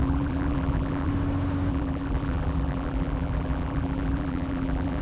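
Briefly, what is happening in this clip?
Steady hum of a docked catamaran ferry's onboard machinery: a constant drone with a held low tone.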